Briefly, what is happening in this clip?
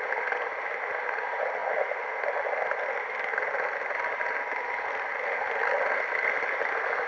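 H0 model train rolling along the track with a camera riding on board.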